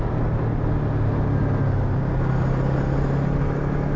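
Yamaha MT-25's 250 cc parallel-twin engine running at a steady pace while riding, with a low road and wind rumble underneath.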